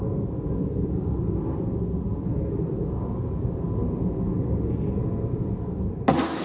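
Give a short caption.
Steady low murmur of a large chamber full of people talking quietly and moving about, with a deep room rumble.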